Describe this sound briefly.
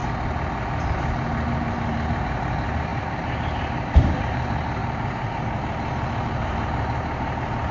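Fire engine's diesel engine idling steadily in the station bay, with one sharp thump late on.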